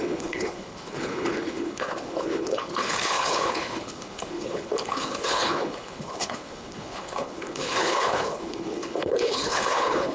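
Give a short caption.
Silicone spatula stirring gelatin into hot sugar syrup in a non-stick saucepan to dissolve it, scraping and swishing around the pan. Several strokes swell louder, with a few light knocks of the spatula against the pan.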